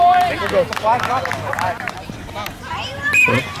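Indistinct voices talking on a playing field, with the start of a call from a coach right at the end.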